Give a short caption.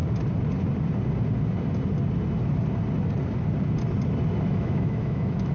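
Jet airliner cabin noise during takeoff and climb-out, heard from a window seat over the wing: a loud, steady rumble of the engines and rushing air.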